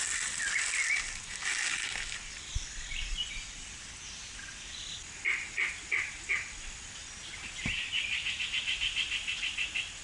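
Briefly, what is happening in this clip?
Garden hoe chopping into loose soil.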